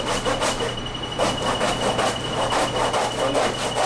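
Knife sawing through a giant bluefin-sized tuna: repeated rasping strokes, about three a second.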